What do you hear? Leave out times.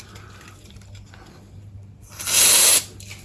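Aerosol brake cleaner sprayed in five short hissing bursts into a motorcycle's handlebar starter switch unit to clean its contacts.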